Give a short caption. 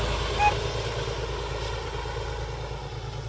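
Low rumble of a diesel train running past, slowly fading as it moves away.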